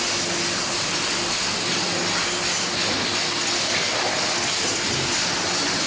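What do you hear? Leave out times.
Steady running noise of an aluminium cookware production line: a continuous mechanical hum and rattle under a constant hiss.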